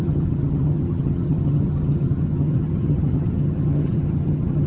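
Steady low rumble of a Boeing 737-800 cabin during the climb after take-off: the CFM56-7B engines at climb power and the airflow over the fuselage, heard from a window seat.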